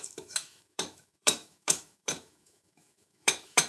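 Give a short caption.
Small hatchet chopping into a silver birch spoon blank held upright on a wooden chopping block.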